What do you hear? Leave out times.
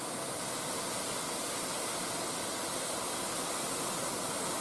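Rough sea surf and a wooden fishing boat's engine running steadily as it crosses breaking waves.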